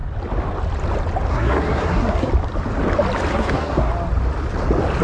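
Wind buffeting the microphone over the steady wash of sea waves at the shoreline.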